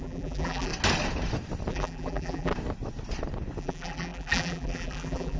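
Diesel engine of a crawler excavator running as it works its bucket into a rock pile, with a steady low rumble and wind buffeting the microphone.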